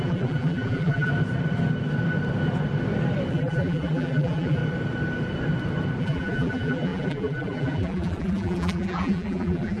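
Airliner cabin noise during boarding: a steady low hum of the cabin air and equipment, with a steady high whine that cuts off about seven and a half seconds in. A few short clicks and knocks near the end.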